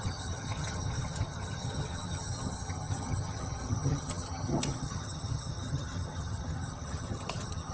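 Gas stove burner running with a steady low rushing noise, with a few faint clicks.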